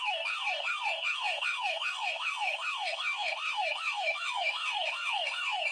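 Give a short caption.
HOMSECUR H700 burglar alarm panel's siren sounding, set off by a triggered motion sensor while the system is armed.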